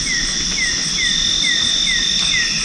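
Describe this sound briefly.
Night chorus of insects such as crickets: a steady high-pitched trill.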